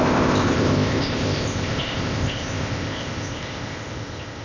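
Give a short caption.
Outdoor ambience.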